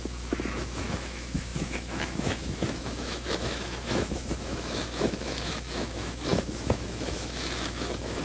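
Black leather upholstery cover being handled: irregular rustling and short scuffs of leather against leather and fabric as it is smoothed, pinned and lifted, over a steady low hum.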